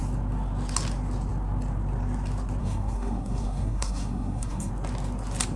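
Stiff plastic craft wire being handled and knotted by hand: a few light clicks and ticks as the strands flick and tap together, the sharpest about half a second in and near the end, over a steady low hum.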